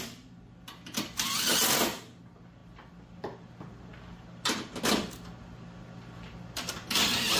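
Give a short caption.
Cordless power tool running in short bursts, about a dozen separate runs with pauses between them, as the bolts and nuts of a Jeep Cherokee XJ's upper radiator support are run in and tightened.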